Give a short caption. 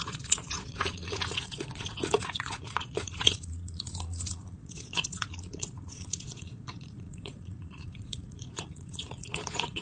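Close-miked chewing and mouth sounds of a person eating shellfish meat in spicy sauce.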